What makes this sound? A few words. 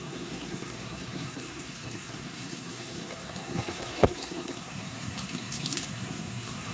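water tap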